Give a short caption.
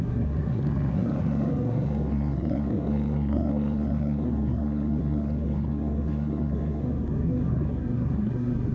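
Triumph Scrambler 1200 XC's 1200 cc parallel-twin engine under way.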